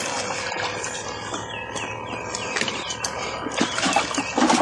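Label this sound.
fish splash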